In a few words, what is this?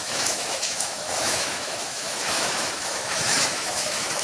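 footsteps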